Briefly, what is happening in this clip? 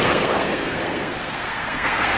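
City street traffic: cars passing one after another, each swelling in and fading away, about three in turn.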